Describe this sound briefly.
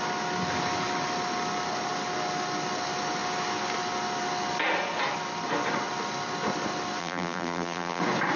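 Metal clinking against brass fittings on a stainless steel tank.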